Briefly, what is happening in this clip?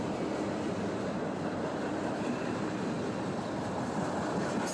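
Freight train cars rolling past close by: a steady rumble and clatter of steel wheels on rail joints, with several brief high-pitched wheel squeals.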